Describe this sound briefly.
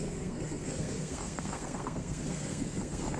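Motorboat engine running steadily under way, with water rushing past the hull and wind buffeting the microphone.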